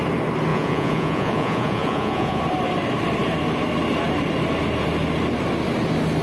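Delhi Metro train pulling into the platform behind the platform screen doors: a loud, steady rumble of wheels and traction motors, with a faint falling whine about two and a half to three and a half seconds in.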